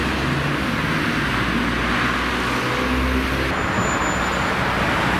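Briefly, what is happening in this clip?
Road traffic and a heavy vehicle's engine rumble.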